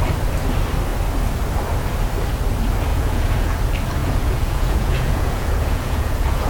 Juniper Island, ON, Canada - Juniper Island Porch
On the porch of the Juniper Island Store (before it opened for the summer season), looking out over Stony Lake, on a warm sunny day. Recorded with Line Audio OM1 omnidirectional microphones and a Zoom H5.